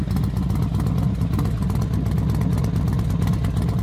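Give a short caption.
Motorcycle engine running hard.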